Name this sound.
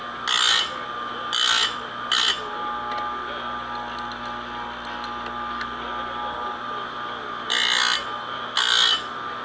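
chain sharpener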